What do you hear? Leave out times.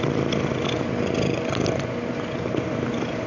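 Long-haired tortoiseshell cat purring steadily while being stroked.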